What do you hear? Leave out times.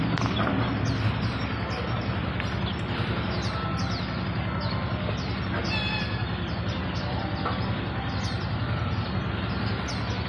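Small birds chirping over and over in short, high, falling chirps, over a steady low hum.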